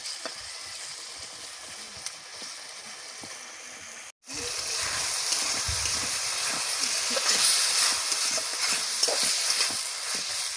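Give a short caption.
Chicken leg pieces sizzling in hot oil in a steel kadhai while a spatula stirs them, with scattered scrapes and knocks against the pan.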